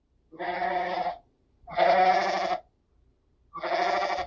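Goat bleating three times, each bleat a wavering call of under a second with short silences between.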